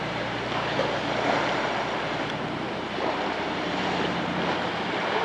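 Choppy harbour water washing and lapping against a shingle shore and concrete step, with wind, a steady rushing wash of noise. A low steady hum sits underneath.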